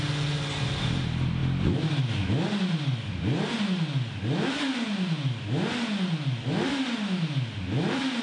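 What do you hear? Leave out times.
Kawasaki Z900's inline-four engine running on a dyno through a Scorpion Serket Taper slip-on exhaust.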